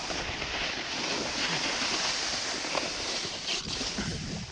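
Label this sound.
snowboard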